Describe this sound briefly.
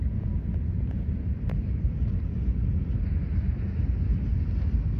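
Kansas City Southern diesel locomotive rumbling steadily as it approaches slowly along a yard track, a low engine rumble with a few faint clicks.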